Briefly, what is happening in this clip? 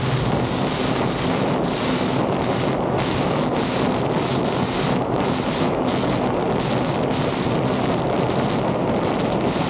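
Yamaha jet ski under way at a steady speed: the engine's low drone holds an even pitch, heavily buffeted by wind on the microphone, with water rushing along the hull.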